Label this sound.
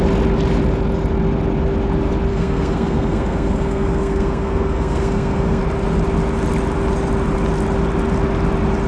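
mechanical drone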